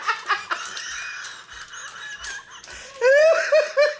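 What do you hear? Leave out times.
A person laughing at a high pitch.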